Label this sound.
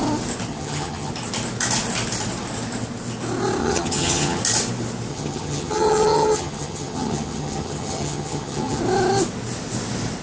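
cat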